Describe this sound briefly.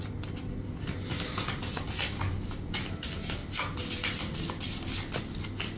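A deck of tarot cards being shuffled by hand: a faint, irregular run of quick card flicks and taps as the cards slide against each other.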